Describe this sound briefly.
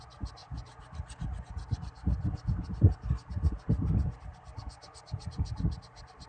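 Rubber eraser scrubbing back and forth on drawing paper in quick, uneven strokes, rubbing out the pencil sketch under the inked lines.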